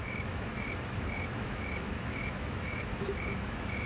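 Cricket-like chirping: short, even chirps about twice a second over a low steady rumble.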